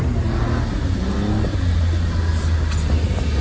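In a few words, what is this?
car engine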